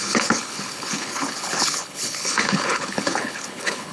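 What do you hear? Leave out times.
A German Shorthaired Pointer close to the microphone, making a string of short, irregular dog noises.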